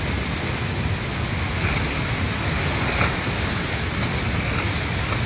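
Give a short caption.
Steady rushing of a muddy flash-flood torrent.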